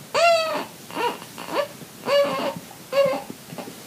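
Young infant fussing while held up to be burped: about five short, high-pitched cries, the first the loudest and falling in pitch, the rest fainter.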